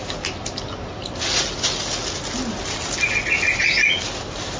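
Plastic bag rustling as it is handled, with a small bird calling a quick run of chirps about three seconds in, ending on a rising note.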